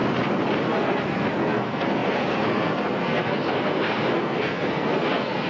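Steel hull of the container ship OOCL Assurance breaking through first-year sea ice: a loud, steady rushing and crunching as the bow crushes and scrapes the ice floes, with faint irregular cracks throughout.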